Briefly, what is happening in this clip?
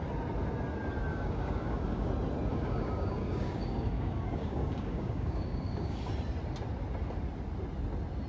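A New York City 1 train of R62A subway cars running past on the elevated steel structure.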